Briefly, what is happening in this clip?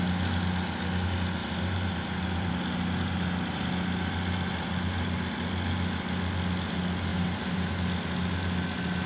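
Fishing boat's diesel engine running steadily, a low throb that pulses evenly, heard from on board.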